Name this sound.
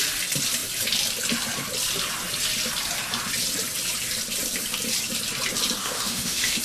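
water sprayer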